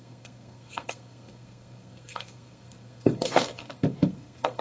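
Small steel pistol parts and a punch clicking and clinking against the 1911-style frame and the bench: a couple of faint clicks, then a quick cluster of sharp metallic clinks about three seconds in.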